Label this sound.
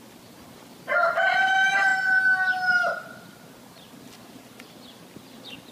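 animal call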